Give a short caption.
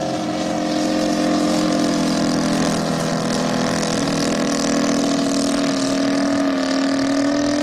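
Engine and propeller of a radio-controlled Udet Flamingo scale biplane in flight, a steady droning note.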